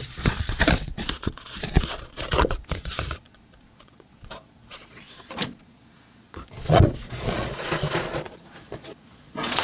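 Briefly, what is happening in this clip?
Packaging handled by hand.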